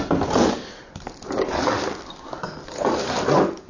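Rustling and crinkling as a bundled wiring harness and its packaging are handled and pulled from the box, with a few sharp clicks in the first half second.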